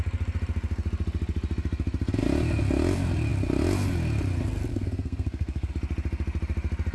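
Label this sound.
motorcycle engine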